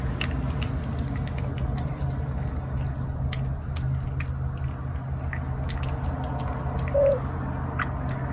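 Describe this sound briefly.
Cat eating wet pâté cat food from a plate: a steady run of small wet chewing and lapping clicks over a low hum.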